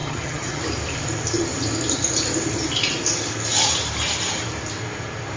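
Water from a handheld shower sprayer running and splashing through hair into a ceramic shampoo basin, with drips and gurgles, dying down after about four and a half seconds.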